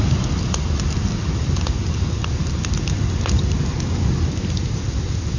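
Driftwood campfire crackling with scattered sharp pops. The loudest pop comes a little past halfway and throws up a shower of sparks. Underneath runs a low steady rumble.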